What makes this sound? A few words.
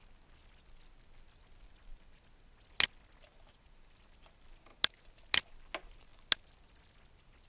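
computer mouse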